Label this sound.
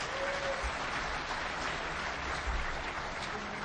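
applause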